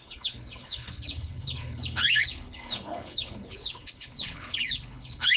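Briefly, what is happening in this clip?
Small parrots in a mixed aviary of cockatiels, budgerigars and lovebirds chattering and calling.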